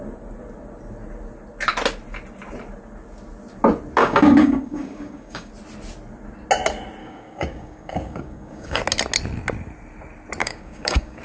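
Irregular clicks, knocks and rustling of pillows, bedding and small objects as a kitten clambers about a headboard shelf and is played with. The loudest burst comes a little over three and a half seconds in.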